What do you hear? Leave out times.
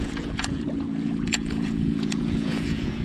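Pedal-drive fishing kayak under way.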